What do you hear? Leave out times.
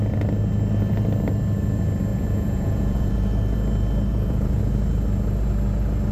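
Helicopter running steadily, heard from on board, with a rapid low rotor beat under a steady engine hum.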